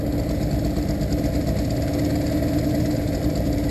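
Suzuki DT40 two-stroke outboard motor running steadily at low speed, a constant drone with one held tone.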